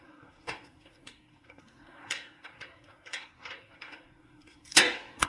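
Handling noises: light scattered clicks and knocks, then two loud ringing clanks about half a second apart near the end.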